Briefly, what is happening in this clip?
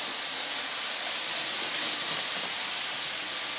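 Model trains running on the layout's track.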